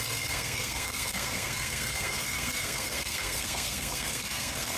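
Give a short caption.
Water flowing steadily into a backyard swimming pool, a continuous trickling rush.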